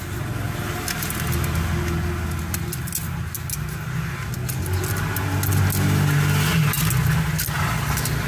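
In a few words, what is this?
vehicle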